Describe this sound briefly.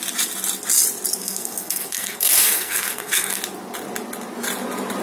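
Small decorative stones rattling and clicking as they are scattered by hand over a glue-coated tin can and spill onto a plastic cutting mat, with several louder bursts of clatter.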